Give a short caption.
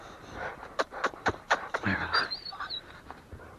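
Breathing noises in repeated puffs.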